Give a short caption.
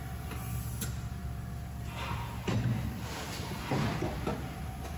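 Thermoforming machine with in-line trim press cycling automatically.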